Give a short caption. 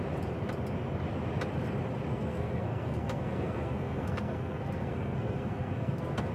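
Steady engine and road noise inside the cab of an HGV container lorry cruising at speed: a deep, even rumble with a faint steady hum over it and the odd faint tick.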